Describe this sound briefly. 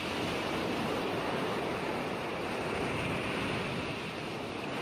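Ocean waves washing in and out.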